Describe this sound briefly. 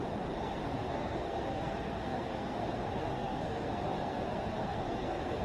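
Steady rush of water pouring through a river spillway, an even, unbroken noise.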